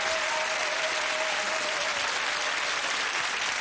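Studio audience applauding steadily, with a faint held tone fading out about halfway through.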